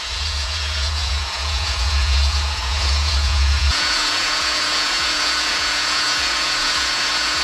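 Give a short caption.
Drill spinning a three-leg honing tool with 220-grit stones in an oiled cylinder bore of a Ford 170 inline-six block, the stones grinding the wall as it is worked in and out to deglaze it for new rings to seat.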